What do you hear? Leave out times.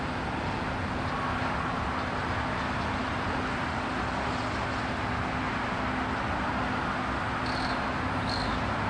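Steady outdoor rumble of road traffic and a running diesel engine, with a constant low hum.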